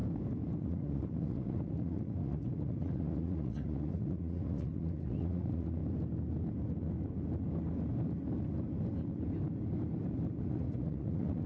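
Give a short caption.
Steady, loud cabin noise of a Boeing 737-800 in its climb after takeoff: the deep, even rumble of its CFM56-7B turbofan engines and the rushing airflow, heard from a seat over the wing.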